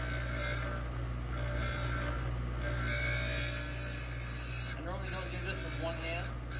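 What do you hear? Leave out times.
Electric piston-ring gap grinder running.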